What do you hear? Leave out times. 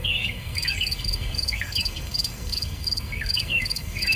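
Outdoor nature ambience: a rapid, evenly pulsing high insect-like trill runs throughout, with many short bird chirps over it and a low rumble underneath.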